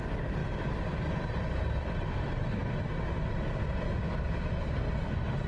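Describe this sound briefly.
Freight train cars, tank cars and covered hoppers, rolling past on steel rails: a steady noise of wheels on track that does not let up.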